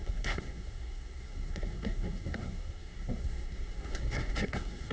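Small metallic clicks and scrapes of wire being worked with pliers around a steel umbrella rib, coming irregularly, with a few sharper ticks about two seconds in and again near the end.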